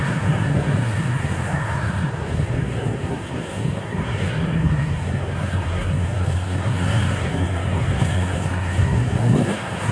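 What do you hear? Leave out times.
Yanmar rice combine harvester running steadily as it cuts and threshes standing rice: a continuous low engine drone.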